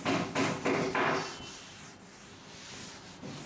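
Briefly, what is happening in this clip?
A cloth being wiped across a chalkboard to erase chalk writing, in scrubbing back-and-forth strokes.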